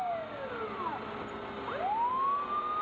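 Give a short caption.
Several emergency-vehicle sirens sounding together in a slow procession: long wails that rise, hold and fall, overlapping one another.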